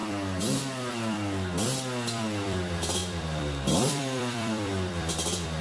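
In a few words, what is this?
motorcycle engine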